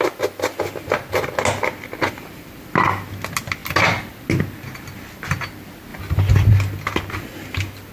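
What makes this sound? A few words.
power drill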